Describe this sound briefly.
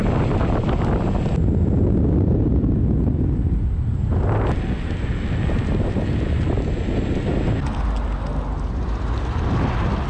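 Heavy wind buffeting on the microphone of a camera carried along on an electric unicycle being ridden at speed.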